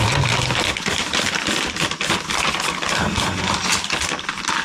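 Soft black plastic nursery pots crinkling and rustling as they are handled, opened and filled by hand with a soil and compost mix, a fast irregular crackle throughout.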